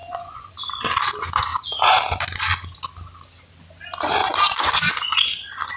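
Crinkling rustle of clear nylon snare line being handled and drawn over a plastic tablecloth, in two spells: one starting about a second in, the other about four seconds in.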